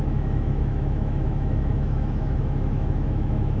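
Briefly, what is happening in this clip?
A steady, loud low rumble with no rhythm or change in level.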